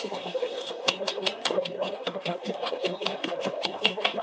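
Rice flour being sifted through a round hand sieve, shaken and tapped in a quick, even rattle of about five or six taps a second.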